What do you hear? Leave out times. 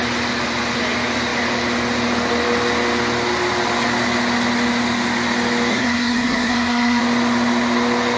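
Steady diesel engine hum from a new train moving slowly along the platform, with a low drone and a couple of steady tones that waver slightly.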